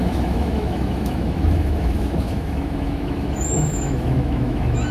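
Scania L94UB Wright Solar single-deck bus heard from inside the passenger saloon: its diesel engine and running gear give a steady low rumble, with a brief high-pitched squeak about three and a half seconds in.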